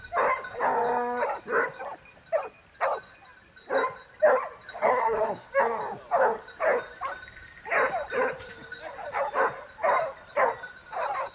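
A pack of hunting hounds giving tongue, many dogs barking and yelping over one another several times a second, with a longer drawn-out bay about half a second in.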